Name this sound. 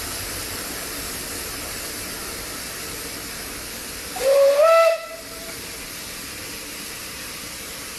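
steam whistle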